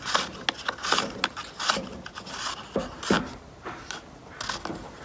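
Irregular clicks and scrapes of plastic and metal as the red side knob of a Craftsman electric chainsaw is turned and worked by hand to tension and lock the bar and chain.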